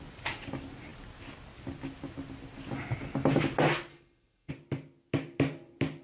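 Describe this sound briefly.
Rubber mallet tapping the strip of sealing caps into the filling holes of a Bosch M6 AGM scooter battery.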